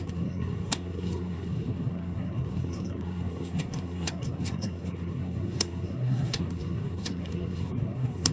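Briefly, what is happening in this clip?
Carving knife slicing small shavings from a basswood block: short, crisp, irregular cuts, several close together at times, over a steady low hum.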